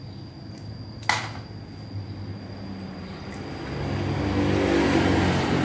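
A single sharp click about a second in, then a motor vehicle passing: its engine sound swells from about three and a half seconds in and fades near the end.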